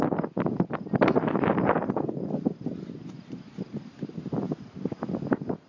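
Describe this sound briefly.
Wind buffeting a phone's microphone on an open beach.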